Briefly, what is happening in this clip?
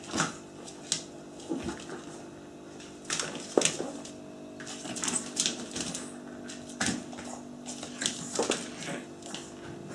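Pekingese puppy scrabbling about on a vinyl floor in play: irregular claw clicks, scuffs and soft knocks.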